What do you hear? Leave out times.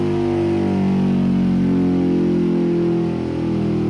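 Harley-Davidson V-Rod's liquid-cooled Revolution V-twin, fitted with TAB slip-on mufflers, run hard on a dyno.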